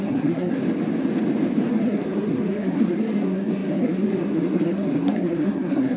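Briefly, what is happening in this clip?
Steady cabin noise inside an Airbus A320-family airliner descending on approach: the even roar of the jet engines and airflow, unchanging throughout.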